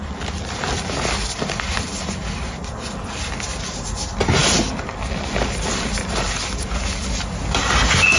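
Hands squeezing and rubbing loose gym chalk powder, with louder crushes about halfway through and again near the end.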